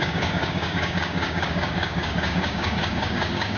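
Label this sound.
diesel locomotive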